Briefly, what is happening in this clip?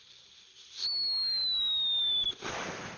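Whistling King Thunder firework, wrapped in paper and going off inside a hole in the ground.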